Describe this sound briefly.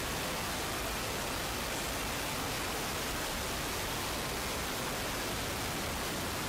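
Dozens of video soundtracks layered at once, blending into a loud, steady wall of harsh noise in which no single sound stands out.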